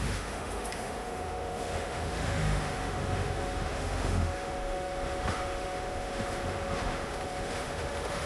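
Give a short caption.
Compact track loader running a forestry mulcher head.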